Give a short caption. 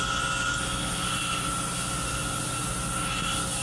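Steady drone of a fishing boat's engine and deck machinery, with several steady whining tones over a low rumble.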